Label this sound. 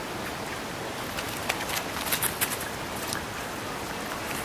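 outdoor ambience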